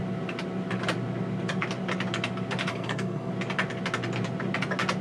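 Typing on the TRS-80 Model 16B's keyboard: a quick, irregular run of key clicks as a command is entered, over a steady low hum.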